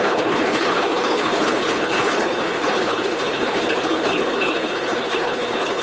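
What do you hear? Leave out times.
Milling machine running a gear cutter through the teeth of a spur gear repaired with TIG-welded silicon bronze, taking a light finishing cut with coolant: a steady mechanical hum and whine with fine cutting chatter throughout.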